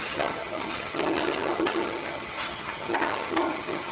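Steam hissing steadily from a miniature live-steam locomotive, with a few irregular metallic knocks and clicks.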